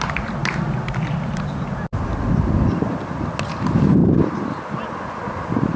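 Open-air ambience at a cricket ground: faint distant voices of players, a sharp click a little under three and a half seconds in, and a short low shout just after it.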